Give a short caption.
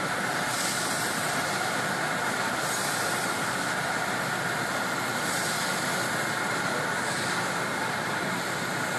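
An engine running steadily under a constant hiss, with a faint, steady high whine and a few brief surges of hiss.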